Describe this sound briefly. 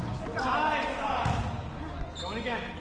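Indoor volleyball play in a gymnasium: sharp hits of the ball and players' footsteps on the hardwood floor, mixed with players' shouts and calls, all echoing in the large hall.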